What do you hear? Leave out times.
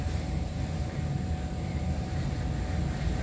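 Airport background noise: a low steady rumble with a few knocks.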